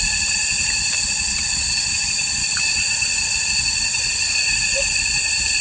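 Steady chorus of insects: a constant high hiss with several unchanging droning tones layered in it, and a few faint small clicks.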